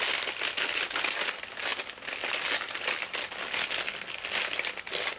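Clear plastic bags around squishy toys crinkling and rustling as they are handled, a dense continuous crackle.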